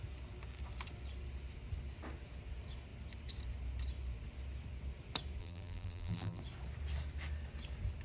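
Plastic wiring connectors and harness being handled by gloved hands: light rustling and small ticks over a low steady hum, with one sharp click about five seconds in as a connector snaps onto a fuel injector plug.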